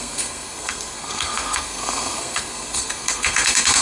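Computer keyboard keys being pressed: a few single key presses, then a quick run of repeated presses near the end.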